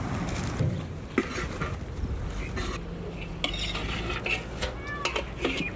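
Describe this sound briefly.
Aluminium-foil food parcels crinkling and rustling as they are handled and set down.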